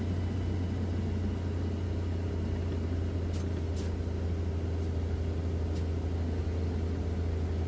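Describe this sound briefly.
Old Mercedes-Benz truck's diesel engine running steadily at cruising speed, heard from inside the cab.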